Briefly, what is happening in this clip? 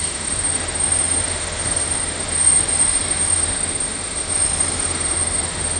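Embraer 170 jet airliner's turbines running steadily: a low rumble under an even hiss, with a thin, steady high whine.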